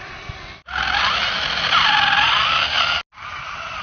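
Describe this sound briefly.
Small electric gear motors of toy RC vehicles whirring, in short clips that cut off abruptly one after another.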